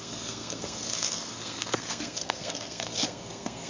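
Plastic toy packaging crinkling and rustling as a child's hands work it open, with a few sharp crackles about two to three seconds in.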